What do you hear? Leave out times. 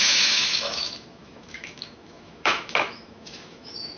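Rice grains pouring into a homemade cardboard-tube rain stick and trickling down through its toothpick pins.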